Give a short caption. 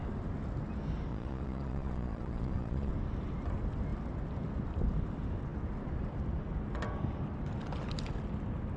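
Steady wind buffeting the microphone.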